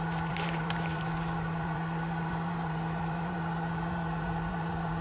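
Steady background hum, with a few faint clicks of small parts being handled in the first second.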